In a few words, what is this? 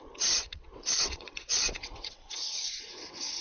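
fly line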